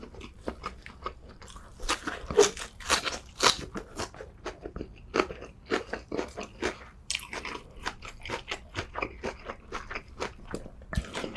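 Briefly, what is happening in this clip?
A person chewing and crunching napa cabbage kimchi leaves close to the microphone, a dense run of crisp crunches and bites.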